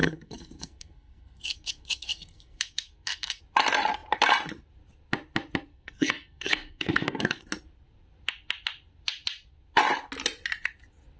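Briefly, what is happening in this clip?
Wooden toy knife and toy food pieces tapping, clicking and scraping on a wooden cutting board as the pieces are cut apart and handled: a long run of short sharp knocks broken by brief scraping stretches.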